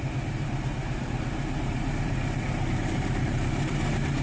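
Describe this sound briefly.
Diesel locomotive hauling a passenger train approaching, its low engine rumble growing steadily louder as it nears.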